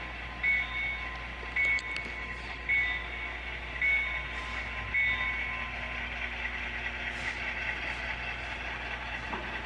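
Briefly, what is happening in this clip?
Sound system of a model Southern Pacific diesel locomotive.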